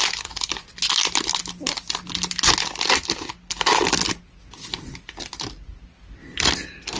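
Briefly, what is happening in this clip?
Foil trading-card pack wrapper being torn open and crinkled by hand, in a series of separate bursts of tearing and crinkling.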